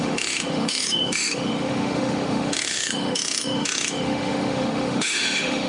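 A large motor-driven grinding wheel runs with a steady hum while forged steel pitchfork tines are pressed against it in short, repeated touches. Each touch gives a brief scraping grind, and there is a longer grind near the end.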